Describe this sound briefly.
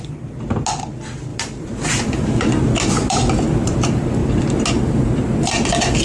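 A spoon scraping and tapping against a clear plastic container, knocking out minced garlic.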